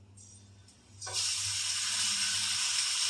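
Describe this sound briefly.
Raw chicken pieces sizzling in hot oil in a wok.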